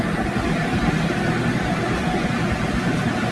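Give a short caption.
Steady faint hiss of room tone, with no distinct sounds standing out.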